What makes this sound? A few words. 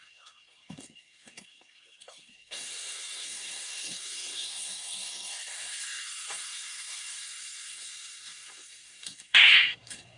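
drill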